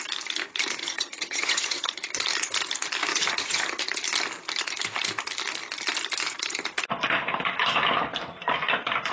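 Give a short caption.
Several green marbles rolling and clattering along the grooved tracks of a wooden Cuboro marble run: a dense, continuous rattle of small clicks.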